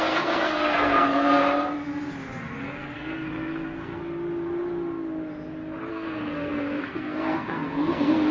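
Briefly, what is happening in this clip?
Nissan 200SX S13 drift car with a twin-turbo VR38DETT V6 (the R35 GT-R engine) revving high and held fairly steady through a drift, its tyres squealing.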